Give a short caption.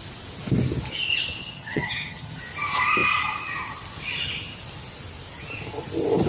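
Forest ambience: a steady high-pitched insect drone.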